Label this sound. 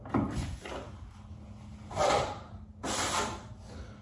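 trowel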